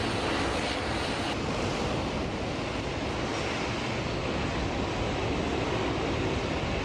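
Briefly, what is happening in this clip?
Boeing 747 jet engines during a landing roll-out: a loud, steady rush of jet noise.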